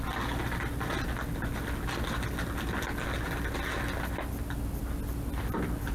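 Light rustling of a plastic bag and scattered small clicks as packaged hardware and a small plastic tub of plumber's grease are handled.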